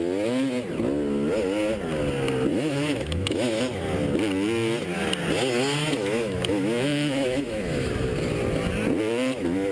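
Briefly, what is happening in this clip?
250 dirt bike engine being ridden hard, revving up and down repeatedly, heard from on the bike.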